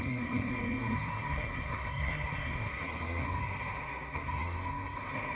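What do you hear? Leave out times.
Racing motorcycle engine heard on board at speed under heavy wind rush. The engine pitch climbs and falls several times as the bike accelerates along the straights and slows for the corners.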